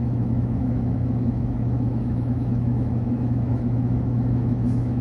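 Steady low background hum with no change in pitch or level, the kind of hum an electrical fixture or ventilation gives off in a room.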